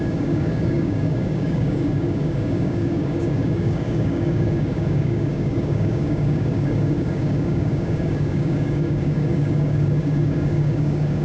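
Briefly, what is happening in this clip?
Cabin noise inside a Boeing 777-300ER on approach to land: the steady drone of its GE90 jet engines and rushing airflow, with a strong low hum and a few faint steady higher tones.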